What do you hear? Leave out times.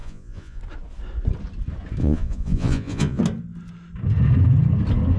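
Kuba GL 1800 MAX cargo tricycle riding over a bumpy dirt track: knocks and rattles from the body and cargo bed.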